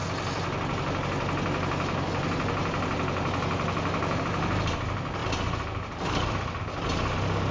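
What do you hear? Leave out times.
Engine of a pallet-fork machine running and working harder as its forks bear down on a cardboard tool box and crush it.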